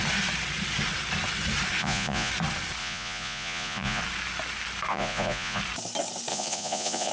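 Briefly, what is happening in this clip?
Chopped vegetables and squid sizzling in a white frying pan, with a steady hiss and scattered knocks and scrapes of a spatula stirring against the pan.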